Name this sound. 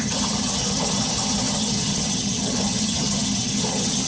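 water tap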